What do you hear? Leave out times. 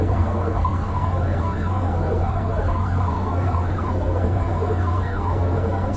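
NEMA 17 stepper motors of a GRBL-controlled pen plotter whining as the pen writes small lettering, the pitch rising and falling in quick short arcs with each stroke, over a steady low hum.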